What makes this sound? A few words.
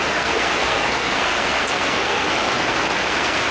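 background noise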